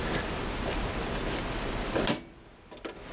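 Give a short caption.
Clicks, taps and clatter of a desktop computer case being put back together: the plastic front bezel snapped on and the sheet-metal side panel fitted and fastened.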